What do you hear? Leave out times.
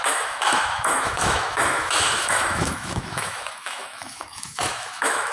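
Table tennis rally: the ball clicks off the rackets and bounces on the table in a quick, regular back-and-forth.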